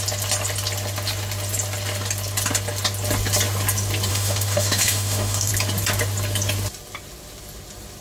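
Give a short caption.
Whitebait fritters sizzling and crackling in shallow oil in a frying pan, over a steady low hum.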